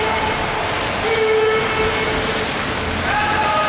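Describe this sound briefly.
Echoing swimming-pool race ambience: a steady wash of splashing water and crowd noise.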